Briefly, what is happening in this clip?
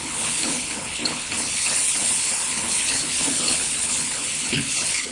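Chicken pieces frying in oily spice masala in a metal karahi, sizzling steadily as a steel spoon stirs them, with a few clicks of the spoon against the pan.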